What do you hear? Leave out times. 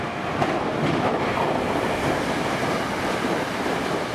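Hankyu Kobe Line limited express electric train passing at speed.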